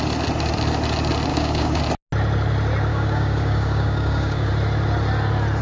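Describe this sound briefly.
John Deere 5310 tractor's three-cylinder diesel engine running steadily under load, driving a PTO rotavator that churns through banana stems and soil.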